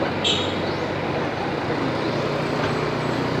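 Steady roadside street noise from passing traffic, with a brief high squeak about half a second in.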